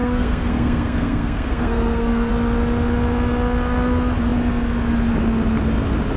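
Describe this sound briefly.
Kawasaki Z800's inline-four through an Akrapovic exhaust under way.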